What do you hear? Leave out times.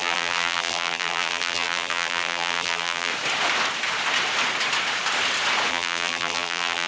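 Hail and heavy rain falling: a dense, steady hiss of rain with scattered sharp clicks of hailstones striking hard surfaces.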